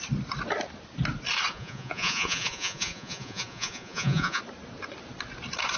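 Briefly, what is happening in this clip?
Utility knife blade carving and shaving a crumbly block of soap: irregular clusters of crackly crunching and scraping strokes, with quieter pauses between them.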